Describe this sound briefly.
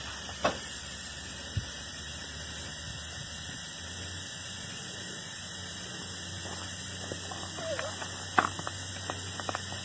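Steady hiss of air being driven through a small live-steam locomotive's blower and smokestack to draw up the fire while it is lit for the first time.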